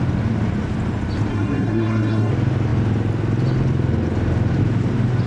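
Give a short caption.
Electric commuter train (multiple unit) running along the line, with a low rumble.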